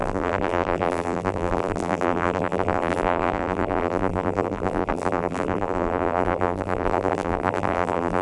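Wind buffeting the microphone on an open boat at sea: a steady, loud rushing noise.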